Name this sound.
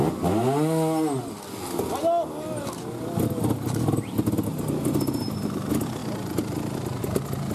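motorcycle engine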